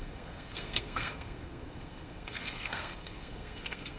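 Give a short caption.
Gloved hands handling a Daiwa Hyper Tanacom 500F electric fishing reel: soft rustling.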